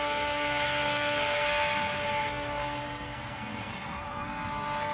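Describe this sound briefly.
Radio-controlled 500-size BO-105 scale helicopter with a four-blade rotor in flight: a steady whine with rotor noise, growing fainter as it flies away.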